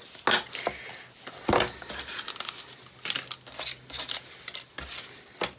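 Craft supplies being moved about on a tabletop: a few light knocks and clatters, the loudest a little under two seconds in, with paper and card rustling between them.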